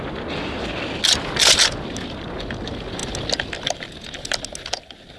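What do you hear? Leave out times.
Full-suspension mountain bike riding fast down a rough dirt and stone trail: a steady rush of wind and tyre noise with rattling from the bike.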